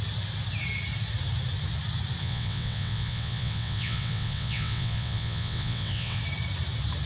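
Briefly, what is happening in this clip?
Outdoor ambience: a steady low rumble under a steady high hiss.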